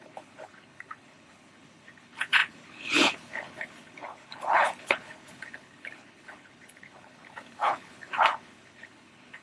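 Fabric being shifted and handled, rustling in about half a dozen short bursts. A few light clicks come in between as small sewing clips are put on the edge.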